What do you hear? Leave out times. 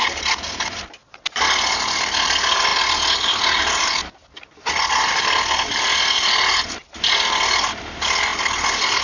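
Scroll saw with a number two blade running and cutting through hardboard. The sound stops short and starts again about a dozen times.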